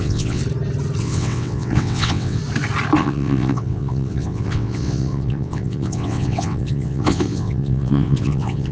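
Water dripping and splashing off a wet fishing net as it is lifted, then small clicks and rustles of hands picking the catch out of the mesh, over a low steady hum.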